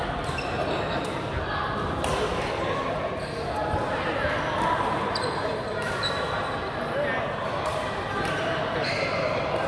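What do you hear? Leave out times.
Badminton rackets hitting shuttlecocks on several courts: sharp clicks at irregular intervals, mixed with short high squeaks of shoes on the court floor and indistinct chatter, all echoing in a large sports hall.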